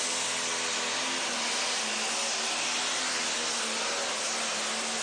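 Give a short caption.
Pro Stock pulling tractors' turbocharged diesel engines running at high revs under full load while dragging the pulling sled, loud and continuous, the pitch wavering slowly up and down.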